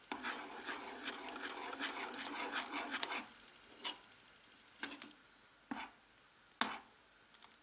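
Metal spoon stirring and scraping a thick mush of coconut flakes cooked in milk in a saucepan for about three seconds, then a handful of separate clinks of the spoon against the pot.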